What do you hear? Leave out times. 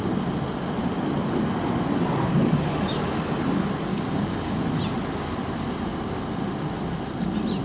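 Road traffic: a motor vehicle accelerates past.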